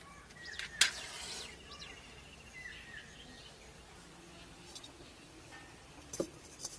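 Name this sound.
match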